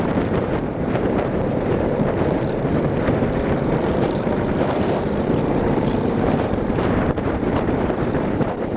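Cruiser motorcycle engine running steadily at highway speed, heard under a heavy rumble of wind on the microphone.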